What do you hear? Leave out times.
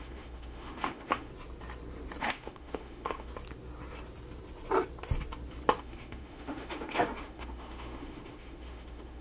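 Small clicks, taps and scrapes of hands working laser-cut plywood model pieces and a rubber O-ring.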